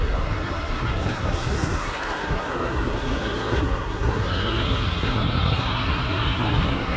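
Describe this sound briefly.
Electric scooter at speed.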